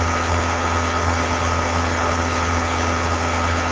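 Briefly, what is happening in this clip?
12-volt All-Top 150 PSI air compressor running steadily with a loud hum, pumping up a 2-gallon air tank as the pressure climbs.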